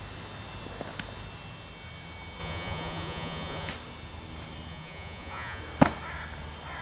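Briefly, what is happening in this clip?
A martial artist's strikes and stamping steps during a bajiquan-style form.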